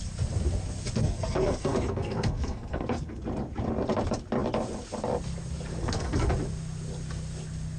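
Irregular knocks and clatter on a fibreglass boat deck. A low steady hum comes in about five seconds in.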